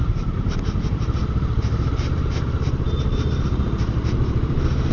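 Motorcycle engine running steadily while riding, heard close from the bike itself, with road noise.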